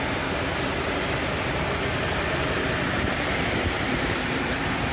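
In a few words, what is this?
car engine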